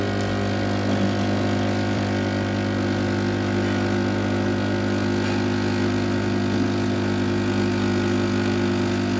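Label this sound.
espresso machine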